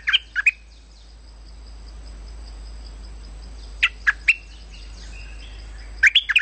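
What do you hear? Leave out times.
A caged decoy bulbul (Thai 'nok dok taeng', Malay 'merbah lekir') calling as a lure.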